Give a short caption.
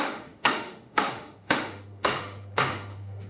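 Hammer blows.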